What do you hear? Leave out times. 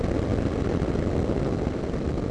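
Airflow rushing over a camera mounted on a Diamond 2500 model plane, swelling and easing with the airspeed.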